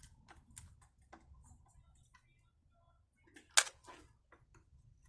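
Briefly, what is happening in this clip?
Hand tools working on a chainsaw's plastic handle: scattered clicks, taps and clinks as a screwdriver and a T-handle wrench turn screws and are set down on the bench, with a few sharper clacks.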